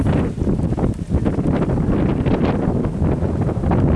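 Wind buffeting the camera's microphone, a loud, uneven low rumble that rises and falls in gusts.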